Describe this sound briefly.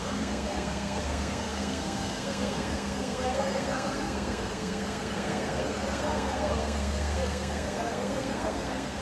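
Boeing 737 MAX jet airliner with CFM LEAP-1B engines taxiing at low power: a steady rumble and hum from its engines.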